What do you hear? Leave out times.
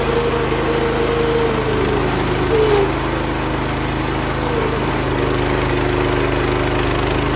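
Kohler engine of a Woodland Mills HM126 band sawmill running under load as the blade is pushed through a live oak log.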